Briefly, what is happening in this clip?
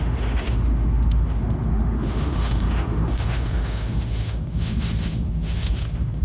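A cat chewing and crunching on a fresh fish.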